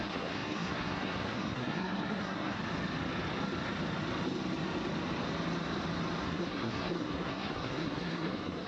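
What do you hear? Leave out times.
Steady engine and road noise of a moving vehicle on wet streets, an even hum with tyre hiss and no breaks.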